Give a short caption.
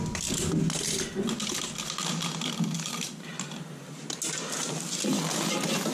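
Crinkling and rustling of a foil-faced insulated flexible ventilation duct being handled and worked around a metal spigot by hand.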